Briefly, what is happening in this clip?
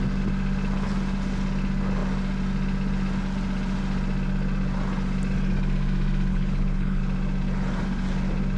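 Small car's engine idling steadily, left running to warm up in the snow, with a few light taps over the hum.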